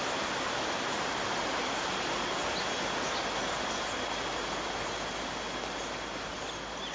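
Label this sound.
river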